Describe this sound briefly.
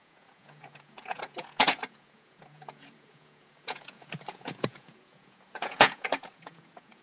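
Scattered clicks and knocks of small plastic toys and toy-house pieces being handled and set down.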